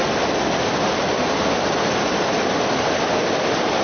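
River water rushing steadily, an even, unbroken noise of flowing current.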